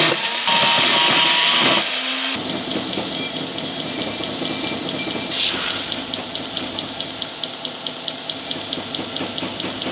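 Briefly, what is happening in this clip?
A few light clicks and knocks of a steel axe head being handled on a workbench.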